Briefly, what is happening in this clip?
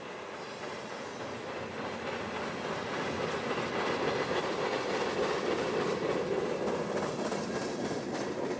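Freight cars of a mixed freight train rolling past.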